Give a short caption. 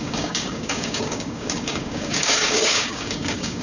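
Paper gift bag and tissue paper rustling and crinkling as a present is unwrapped.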